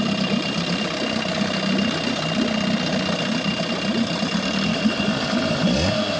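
1986 Evinrude 6 hp two-stroke outboard motor running at idle with a rapid, even putter. Its pitch rises briefly near the end.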